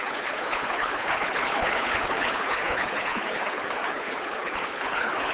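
Arena crowd applauding steadily after the skaters are announced. A held tone comes in near the end.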